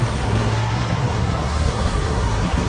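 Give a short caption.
Road traffic passing close by: a steady engine hum.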